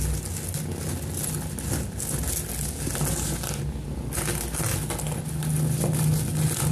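Nylon fabric and mesh of a collapsible pet playpen rustling and crinkling as it is handled, with a few sharper clicks, the loudest about six and a half seconds in.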